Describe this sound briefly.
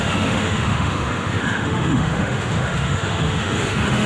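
Steady motor-vehicle engine and road traffic noise.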